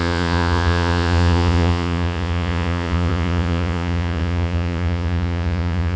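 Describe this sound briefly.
Road traffic on a town street.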